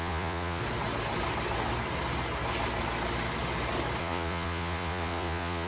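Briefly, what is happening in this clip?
Engine idling steadily, a constant low drone with no change in speed.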